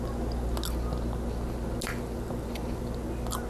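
A person chewing food close to the microphone, with soft wet mouth clicks and one sharp click about two seconds in.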